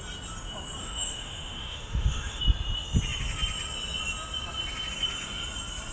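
Outdoor ambience during snowfall: a few faint, steady high-pitched tones over a low background hum, with a few low thumps a little after two seconds in.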